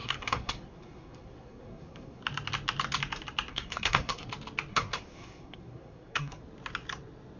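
Typing on a computer keyboard in bursts. A few keystrokes come first, then a pause of a second or two, then a fast run of typing, and a few more keystrokes near the end.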